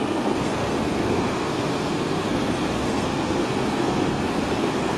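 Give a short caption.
Fast-flowing river rushing over rocks: a steady, unbroken sound of water.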